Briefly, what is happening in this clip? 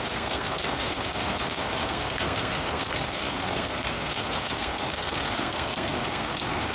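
Steady rain falling on wet pavement, a continuous hiss with many individual drop hits.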